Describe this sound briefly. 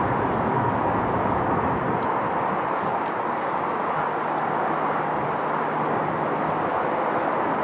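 Steady outdoor background rush with a faint hum, even in level throughout and without any distinct event.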